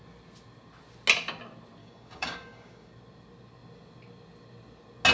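Metal cooking utensil clanking against a pan, three separate knocks with a short metallic ring, the loudest cluster near the end.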